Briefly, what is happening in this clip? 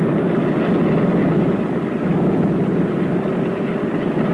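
B-17 Flying Fortress Wright R-1820 Cyclone nine-cylinder radial engines idling on the ground, a steady, dense engine sound.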